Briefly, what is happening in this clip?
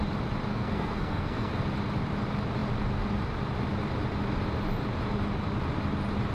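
City buses' diesel engines running close by.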